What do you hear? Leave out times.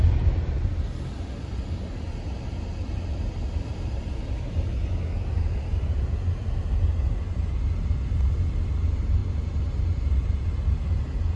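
Steady low rumble of a car driving on a dirt road, heard from inside the cabin: engine and tyre noise with no other distinct events.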